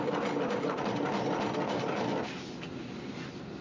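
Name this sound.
noodle machine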